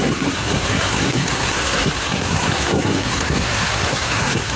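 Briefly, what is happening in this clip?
Small vintage grey Ferguson tractor's engine running steadily under load while it pulls a two-furrow mounted plough through stubble.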